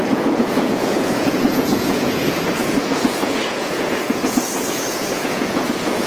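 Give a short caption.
Freight train cars rolling past at close range: a steady loud rumble and clatter of wheels on the rails, with a few brief high squeals from the wheels on the curve.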